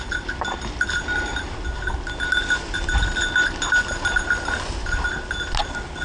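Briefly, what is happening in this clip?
A small bell on a hunting dog's collar jingling continuously and unevenly as the dog moves, over the rustle of brush.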